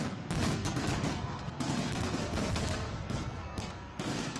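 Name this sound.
fireworks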